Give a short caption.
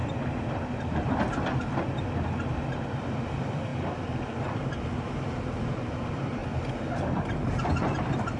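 Hyundai crawler excavator's diesel engine running steadily under load as the bucket digs and scrapes earth and stones.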